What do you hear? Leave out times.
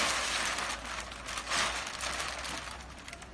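Large aluminium foil barrier bag crinkling and rustling in irregular swells as it is handled, with a few sharp crackles, over a low steady hum.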